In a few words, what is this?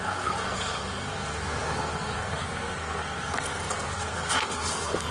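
dog collar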